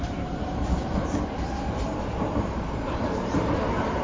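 A Vienna metro train running, heard from inside the passenger car. The wheels and running gear make a steady, dense rumble on the track.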